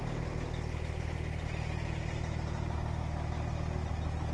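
Detroit diesel engine of a long-hood Peterbilt semi truck idling steadily.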